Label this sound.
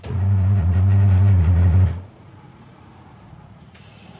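tyre changer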